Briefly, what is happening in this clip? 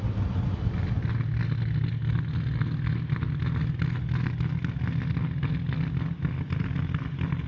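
Super Stock pulling tractor's turbocharged diesel engine running hard at high revs under load.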